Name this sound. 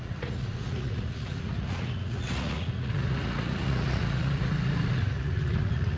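vehicle engine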